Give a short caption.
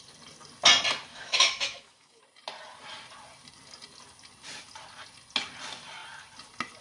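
Kitchen cooking sounds: metal spoons, a ladle and plates clinking and knocking against a steel soup pot as small octopus goes into the broth.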